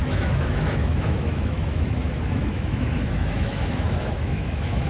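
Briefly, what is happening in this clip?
Norfolk Southern diesel-hauled train running, a steady low rumble.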